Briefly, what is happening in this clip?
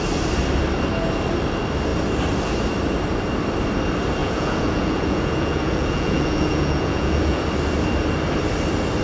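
A FedEx McDonnell Douglas MD-11 freighter's jet engines running at taxi power as it rolls slowly along the taxiway: a steady rumble with a thin, constant whine.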